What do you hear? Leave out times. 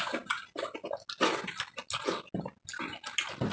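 Two people eating water-soaked rice (panta bhat) by hand: close, wet chewing and mouth noises in an uneven run, with fingers squishing rice in water on steel plates.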